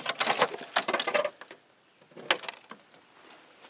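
Dry leaves and twigs crackling and snapping, dense for about a second and a half, then a single sharp snap about two and a half seconds in, with only a few faint ticks after.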